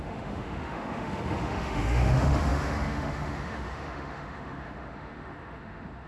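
A car driving past on the street: tyre and engine noise swells to its loudest about two and a half seconds in, then fades away.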